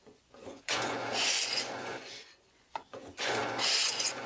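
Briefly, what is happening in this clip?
Drill press drilling out the old rivet holes in the stock BMW rotor hat to 6 mm, running in repeated bursts with a steady motor hum under the cutting noise.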